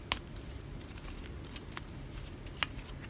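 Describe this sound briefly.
Small hard-plastic toy accessories being handled, a pink plastic bead necklace and a plastic tiara, giving scattered sharp clicks and taps with some light rustling.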